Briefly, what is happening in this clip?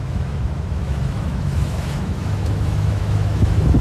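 Speedboat engine running and picking up speed, with water rushing past the hull and wind on the microphone; the sound grows steadily louder.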